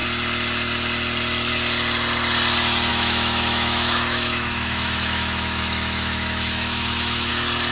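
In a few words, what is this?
power sprayer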